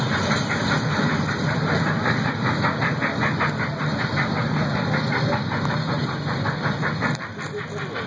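Nickel Plate Road 765, a 2-8-4 Berkshire steam locomotive, chuffing from its exhaust in a quick even rhythm as it pulls a passenger train away. The beats grow fainter in the second half.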